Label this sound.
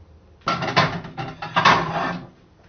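plates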